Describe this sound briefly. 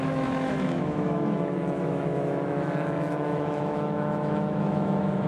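Race car engines running hard as a small blue Ford Festiva race car and a dark sedan pass along the track. The engine notes rise and fall slowly in pitch.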